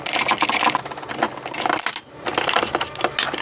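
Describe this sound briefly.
Light, rapid clicks and rattles of small metal machine screws, nuts and a screwdriver being handled and fitted while angle aluminium is bolted onto a row of stepper-motor drivers.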